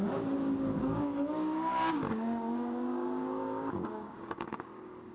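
Lamborghini Huracán STO's naturally aspirated V10 pulling hard, its note climbing through the revs and then dropping sharply at an upshift about two seconds in. Near the end the throttle lifts, the engine falls quieter, and a few sharp exhaust pops follow.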